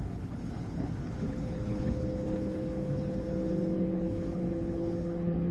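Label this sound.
electric train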